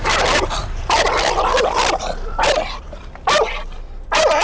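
American Staffordshire terrier barking loudly several times in quick succession, in aggressive reaction to a person coming too close.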